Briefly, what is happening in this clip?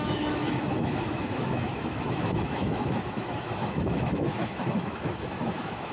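Passenger train coach running at speed, heard from an open doorway.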